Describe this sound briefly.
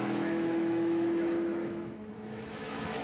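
Chevrolet Corvette C7.R race cars' V8 engines at racing speed, revs climbing and falling with gear changes and braking as cars pass several times.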